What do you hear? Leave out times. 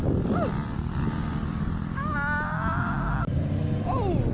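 A Toyota Hilux 2.7 VVT-i pickup's petrol engine revving under load as it drives over sand dunes.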